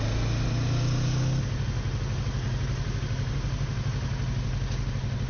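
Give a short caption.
Kawasaki Versys motorcycle engine running at low road speed, heard from the rider's seat over wind and road noise.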